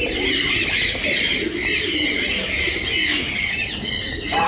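Busy chirping of many small birds, with soft low calls from domestic geese and one loud goose honk near the end.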